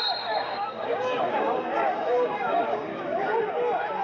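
A referee's whistle, one steady high blast ending just after the start, stopping play for a foul as a player goes down. Several men's voices shout over one another on the pitch throughout.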